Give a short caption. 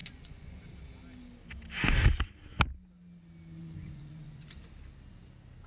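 Cockpit noise of the Cessna Citation V's jet engines at idle: a steady hum with a thin high whine.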